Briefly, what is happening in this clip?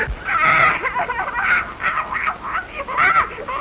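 A puppy whining and whimpering in high, wavering cries that go on almost without pause.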